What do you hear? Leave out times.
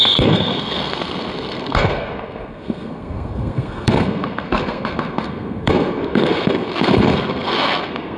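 Fireworks display with aerial shells going up and bursting in a string of loud, irregular bangs and bursts of crackling.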